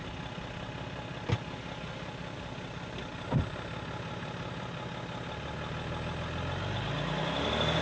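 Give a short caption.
Jeep Wrangler EcoDiesel engine idling.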